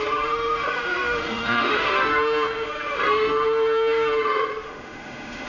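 Young calves bawling in a barn pen: three long, fairly high calls one after another, the last about four seconds in.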